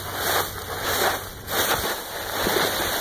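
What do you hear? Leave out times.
Dry oak leaves rustling as a Rottweiler roots and noses through a deep leaf pile, in irregular louder swells.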